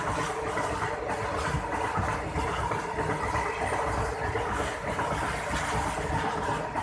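Train running slowly on the track: a steady rumble with a steady hum over it.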